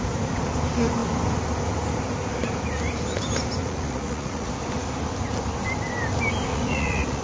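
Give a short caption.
A honeybee swarm humming steadily, the bees clustered and settling around the hive rather than moving in. A few faint short high chirps are scattered through.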